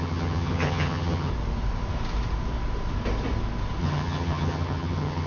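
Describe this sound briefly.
Tsugaru Railway diesel train running steadily, heard from inside at the front.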